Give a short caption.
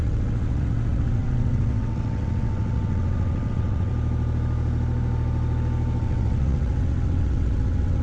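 Kubota B2601 compact tractor's diesel engine running while its loader handles a log, its note shifting as it revs and settles.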